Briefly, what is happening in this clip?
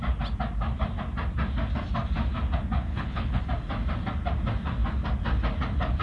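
JS-class 2-8-2 steam locomotive hauling a train of empty coal wagons, approaching with a fast, even rhythmic clatter that grows steadily louder.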